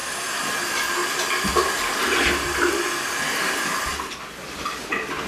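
Bathroom sink tap turned on, water running into the basin as a steady hiss, stopping about four seconds in.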